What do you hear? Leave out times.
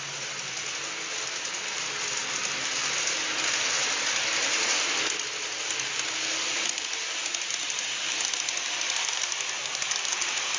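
N-gauge model trains (KATO E259 series Narita Express and TOMIX 209 series) running on plastic viaduct track, giving a continuous fine clicking rattle of wheels over the rail joints with a hiss.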